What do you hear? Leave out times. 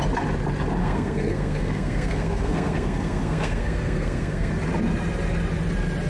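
Forklift engine running steadily with a low hum as the truck drives and handles steel plates.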